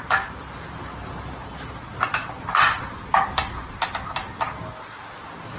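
Small toy pieces being handled during an unboxing: a scattered series of light clicks and taps, the loudest nearly three seconds in.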